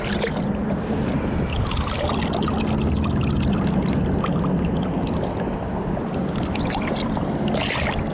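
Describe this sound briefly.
Shallow saltwater sloshing and lapping around a spotted seatrout held by hand at the surface.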